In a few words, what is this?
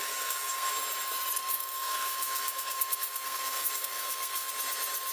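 vacuum cleaner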